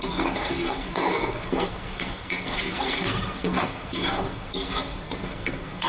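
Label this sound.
stirring in pan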